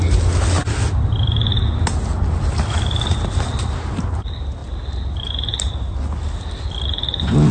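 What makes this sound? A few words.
animal call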